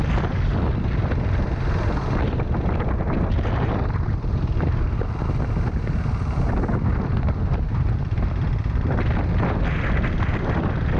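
Wind buffeting the microphone of a moving motorcycle, with engine and road noise underneath.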